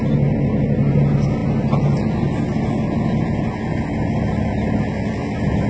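Engine of the crane recovery vehicle running steadily with a low, even hum, easing slightly about three and a half seconds in.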